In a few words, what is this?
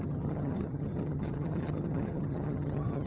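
whistle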